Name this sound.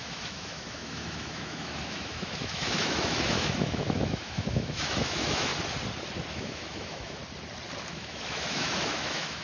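ocean waves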